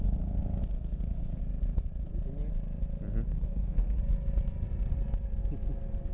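Low, steady rumble of Space Shuttle Discovery's ascent, heard from far away.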